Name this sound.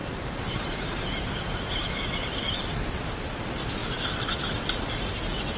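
RC car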